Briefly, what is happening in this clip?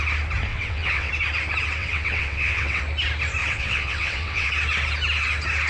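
A large flock of birds calling all together overhead, a steady dense mass of many overlapping calls with no single voice standing out.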